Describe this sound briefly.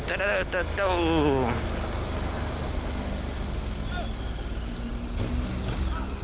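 Honda NC 750 parallel-twin motorcycle engine running on the road under steady throttle.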